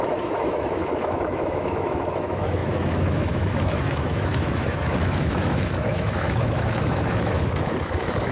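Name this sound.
outboard motor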